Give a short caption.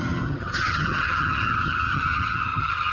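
Lada 112 hatchback drifting on asphalt.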